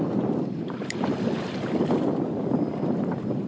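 Wind buffeting the microphone and water lapping against the hull of a small fishing boat, a steady noisy wash with a single short click about half a second in.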